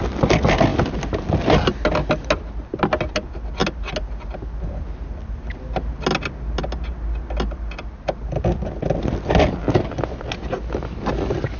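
A screwdriver working at a screw behind the plastic dashboard trim: scattered small clicks, scrapes and knocks of the metal tool and hands against plastic, with two louder knocks, about one and a half seconds in and again later, over a steady low hum.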